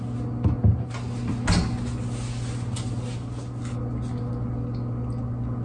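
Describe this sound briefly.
Panasonic microwave oven running with a steady low hum.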